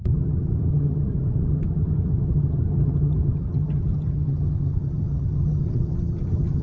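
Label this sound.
car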